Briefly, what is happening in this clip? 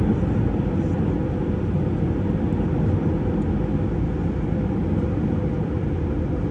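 Jet airliner in flight heard from inside the cabin: a steady, low rumble of the turbofan engines and airflow that does not change.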